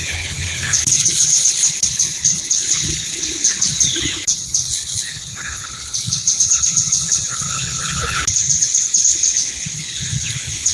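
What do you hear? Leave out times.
Outdoor ambience.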